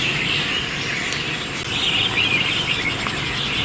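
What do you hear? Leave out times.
Outdoor ambience: many small birds chirping in repeated bursts over a steady high-pitched insect drone.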